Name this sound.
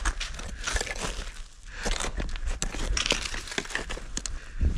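footsteps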